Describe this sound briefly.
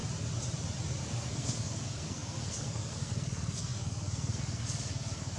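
Steady low rumble of outdoor background noise.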